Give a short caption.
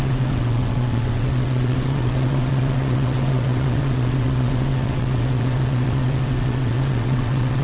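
Bass boat's outboard motor running steadily under way, with a steady rush of wind and water.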